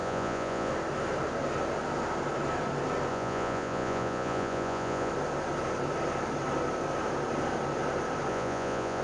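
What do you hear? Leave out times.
1956 Peterbilt 351's diesel engine idling with a lope after a cold start.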